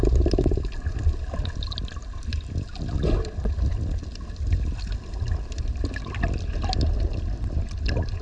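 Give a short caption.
Water sloshing and surging around a camera held underwater, heard as a muffled, uneven low rumble with small clicks and splashes.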